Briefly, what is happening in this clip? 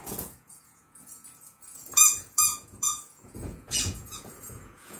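Rubber squeaky dog toys squeaked in short bursts as a dog bites them, two quick runs of about three squeaks, between stretches of rustling and snuffling in the bedding.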